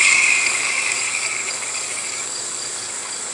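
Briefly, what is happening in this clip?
A steady high-pitched chorus of insects chirping, with a fainter whine from the RC Tiger Moth's distant electric motor and propeller that comes and goes and swells loudest.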